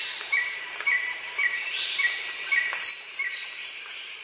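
Rainforest ambience: a steady high insect drone with several falling sweeps in the middle, and a short call repeated about twice a second that stops about three-quarters of the way through.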